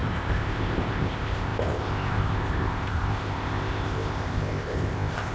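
Steady low rumble and hiss of background noise, with a faint short squeak from a marker on a whiteboard about two seconds in.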